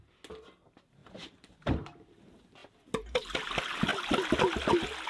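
A few faint soft knocks, then about two and a half seconds in water starts pouring from a glass over raw whole chickens in a metal basin, splashing steadily as the birds are rinsed.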